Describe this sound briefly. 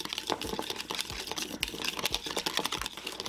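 Wire whisk beating mayonnaise and diced chipotles in a bowl: a quick, steady run of wet clicking and scraping strokes as the whisk hits the bowl and churns the thick mixture.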